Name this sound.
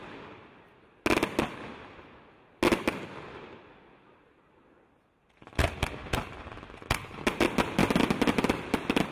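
fireworks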